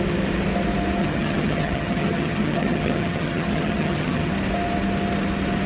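A steady low drone under an even hiss, with a faint higher tone that comes and goes.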